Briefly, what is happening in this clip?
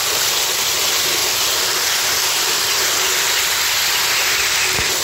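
Light rain falling, a soft steady hiss.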